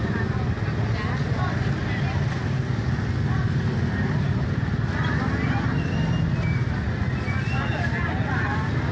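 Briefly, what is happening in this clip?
Busy street-market ambience: a continuous mix of vendors' and shoppers' voices with motorcycles and scooters running past.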